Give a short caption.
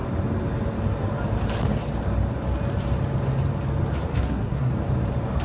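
Steady outdoor traffic rumble and wind noise on the microphone.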